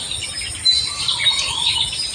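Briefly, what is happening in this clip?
A busy chorus of songbirds: many short, quick, falling chirps with scattered lower calls, over a steady faint high whine.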